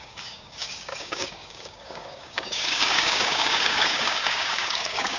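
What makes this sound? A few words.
pouring water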